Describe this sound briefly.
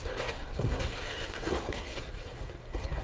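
Cardboard shipping box being opened by hand: the flaps are pulled open and folded back, with light rustling of the cardboard and a few soft knocks.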